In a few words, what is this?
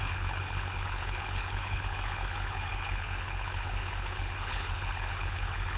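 tractor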